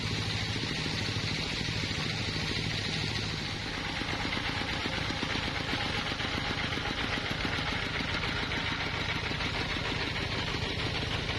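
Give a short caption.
Band sawmill running steadily, its band-saw blade cutting lengthwise through a thick timber slab: a continuous low machine drone with a hiss from the cut.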